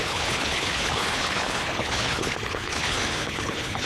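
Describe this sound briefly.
Rain falling on wet leaves and the forest floor: a steady hiss with frequent sharp taps of single drops landing close by.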